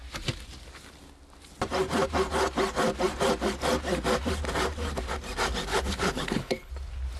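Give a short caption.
Hand saw, a Silky folding pull saw, cutting through wood in quick, even back-and-forth strokes.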